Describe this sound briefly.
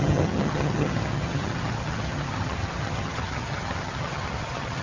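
Steady rain falling on an umbrella canopy.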